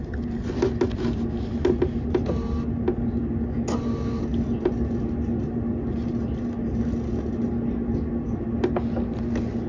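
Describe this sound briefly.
Handling sounds at a computerised sewing machine as a folded leather strap is set under the presser foot: a few sharp clicks and taps.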